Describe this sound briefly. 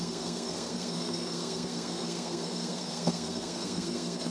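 Overhead flux-cored arc welding in a steel ship compartment.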